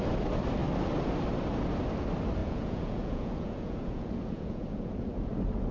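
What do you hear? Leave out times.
Rushing surf and wind in a steady noisy wash that swells and fades.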